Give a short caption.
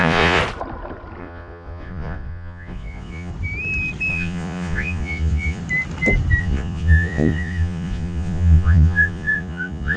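A person whistling a slow tune of held notes in two falling phrases.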